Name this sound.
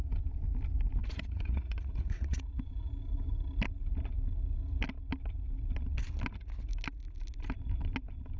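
wind noise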